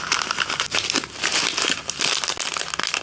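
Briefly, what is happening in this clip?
A clear plastic zip bag crinkling as it is handled and filled.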